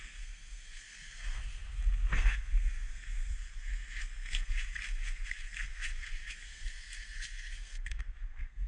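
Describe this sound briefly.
Garden hose spray nozzle hissing as it rinses a blue manna crab, with the scratching of a scrubbing brush on the shell.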